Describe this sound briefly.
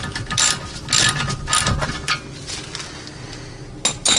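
Socket ratchet tightening the brake caliper carrier bolts on a VW Tiguan's front hub, a few metal clinks.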